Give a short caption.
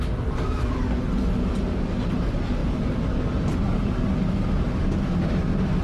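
Steady low rumble of an Airbus A380's interior ambient noise, with a few light clicks.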